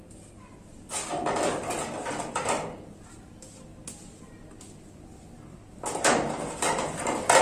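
Two spells of rustling and scraping, each about a second and a half long, as hands work a thick, wet hair pack through long hair.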